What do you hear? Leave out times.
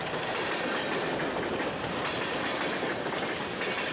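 Freight train's covered hopper cars rolling past at close range, steel wheels clacking over the rail joints.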